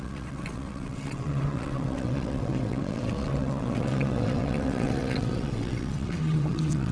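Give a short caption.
Close-up chewing and biting of a soft-bread sub sandwich, with small wet clicks scattered through, over the steady low hum of the car's idling engine.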